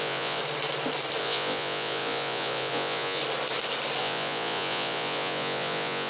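Chopped onion, garlic and leeks sizzling steadily in oil in a nonstick frying pan over low heat, with a slotted plastic spatula stirring through them.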